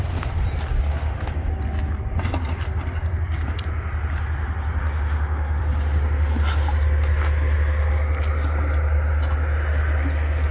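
An insect chirping steadily, about three short high chirps a second, over a steady low rumble.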